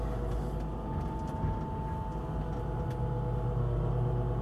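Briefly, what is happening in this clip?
A 2001 John Deere 200LC excavator heard from inside its cab. Its diesel engine runs steadily while the hydraulics work the boom and bucket and swing the machine. A whine comes and goes and changes pitch several times as the controls are moved.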